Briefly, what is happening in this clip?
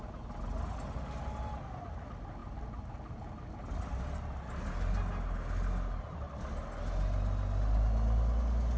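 Double-decker bus's diesel engine pulling away and driving off.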